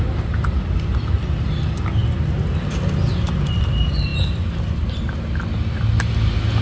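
A puppy gnawing and crunching a duck bone: scattered sharp clicks of teeth on bone over a steady low rumble.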